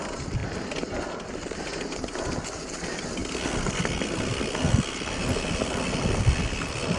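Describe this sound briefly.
Mountain bike rolling fast down a rough dirt singletrack: tyres on dirt and stones and the bike rattling over the bumps.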